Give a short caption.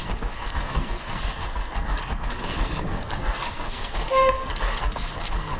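Running on pavement heard through a head-mounted action camera's microphone.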